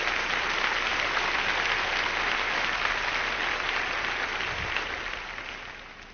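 Large congregation applauding: many hands clapping together in a dense, steady wash that dies away near the end.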